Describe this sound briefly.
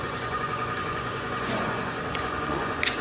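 A motor vehicle engine running with a steady whine and road noise.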